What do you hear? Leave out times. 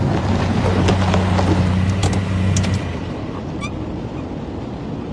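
Rain falling.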